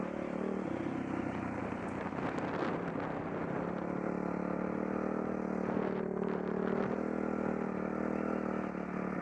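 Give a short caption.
Dirt bike engine running, its pitch rising and falling again and again with the throttle.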